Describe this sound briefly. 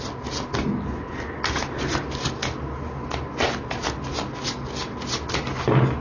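A deck of tarot cards shuffled by hand, overhand from one hand to the other.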